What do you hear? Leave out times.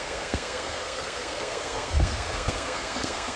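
Waterfall water rushing and splashing steadily.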